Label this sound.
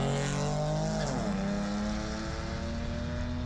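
car engine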